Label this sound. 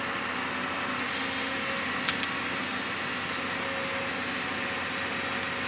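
excavator engine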